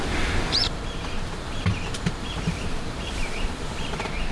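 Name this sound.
bird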